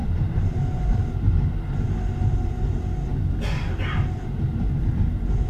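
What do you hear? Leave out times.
Jōban Line local electric train running at reduced speed, heard from inside the driver's cab: a steady low rumble of wheels on rail with a faint steady motor tone.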